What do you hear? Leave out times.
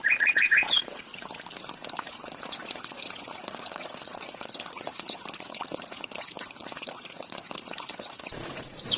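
Water trickling steadily from a miniature pump outlet down a small foil channel.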